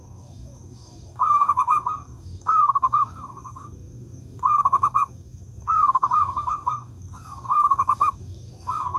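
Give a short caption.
Zebra dove (perkutut) cooing over and over.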